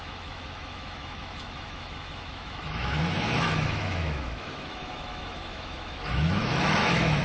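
2008 Ford F-250 Super Duty's engine idling through a Magnaflow aftermarket exhaust, revved twice while standing still: once about two and a half seconds in and again near the end, each rev rising and falling in pitch.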